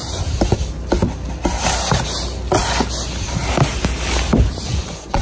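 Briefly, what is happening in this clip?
Snow crunching in short, irregular bursts as a mittened hand digs and scoops packed snow off a buried car's windshield.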